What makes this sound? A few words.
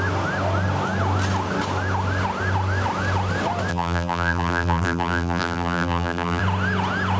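siren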